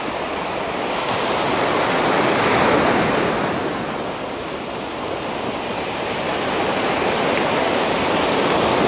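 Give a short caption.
Small sea waves breaking and washing up a sandy beach.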